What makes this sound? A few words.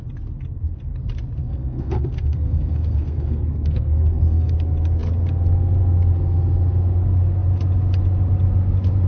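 car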